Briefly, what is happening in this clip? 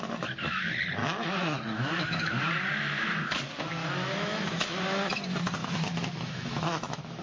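A Subaru Impreza World Rally Car's turbocharged flat-four engine revving hard through rapid gear changes, its pitch climbing and dropping again and again, with tyre squeal on tarmac.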